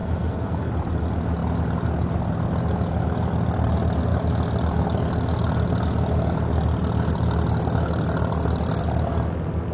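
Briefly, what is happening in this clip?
An engine running steadily with a low, even hum.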